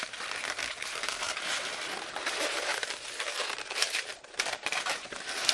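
Latex 260 modelling balloons rubbing and crinkling against the hands while being twisted into an ear twist, a continuous rustle with scattered sharp clicks.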